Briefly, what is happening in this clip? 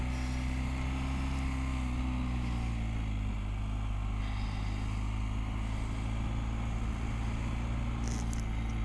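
Motorcycle engine running at cruising speed.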